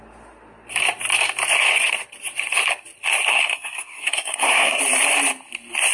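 Paper envelopes and files rustling and crinkling in irregular bursts as a hand rummages through a drawer of them, starting about half a second in.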